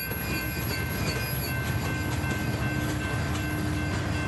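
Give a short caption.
Freight train passing close by: steel wheels rolling over the rails under loaded tank cars and hoppers, with a steady high ringing over the rolling noise.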